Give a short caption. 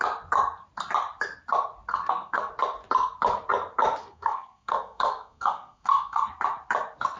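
Tongue clicking in imitation of a horse's hoofbeats.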